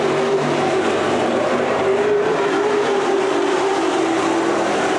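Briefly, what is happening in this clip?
Several WISSOTA Super Stock dirt-track race cars' V8 engines running hard around the oval.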